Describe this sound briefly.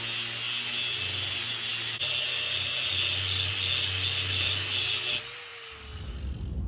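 Angle grinder grinding the steel of a crowbar blade, a steady harsh hiss over the motor's whine.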